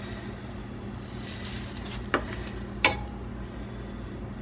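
Two sharp clinks of a utensil against a dish, about two and two and a half seconds in, the second louder and ringing briefly, over a steady low kitchen hum.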